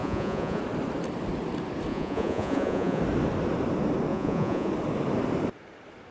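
Rough sea surf breaking and churning against rocks, a loud steady rush with wind buffeting the microphone. About five and a half seconds in it cuts suddenly to a much quieter, steady wash of waves.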